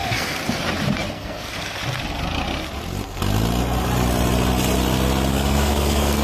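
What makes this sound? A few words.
tractor engine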